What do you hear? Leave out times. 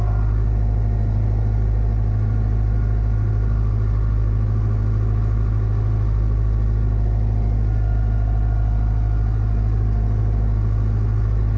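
Tractor diesel engine running steadily, heard from inside the cab as the tractor drives along.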